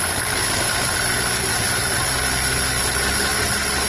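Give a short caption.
Marksman Smart Pump running as it fills a barrel: a steady motor hum with a thin high whine.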